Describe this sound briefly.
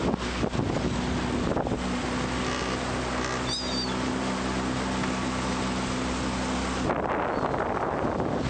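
Boat engine running steadily, with wind buffeting the microphone and the sound of water along the hull.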